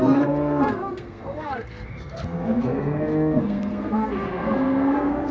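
Cattle mooing: a series of long drawn-out moos, each about a second, one after another and partly overlapping.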